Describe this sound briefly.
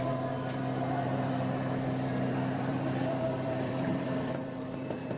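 CNC router's axis drives running the gantry and spindle head back to machine home: a steady mechanical hum with a higher whine.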